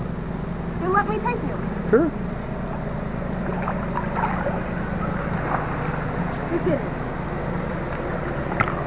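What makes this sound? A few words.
voices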